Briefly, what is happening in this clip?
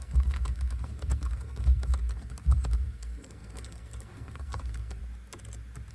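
Typing on a computer keyboard.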